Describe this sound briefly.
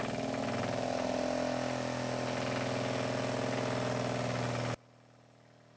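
Washing-machine motor running on 36 volts, spinning a three-blade propeller on a long PVC-pipe shaft.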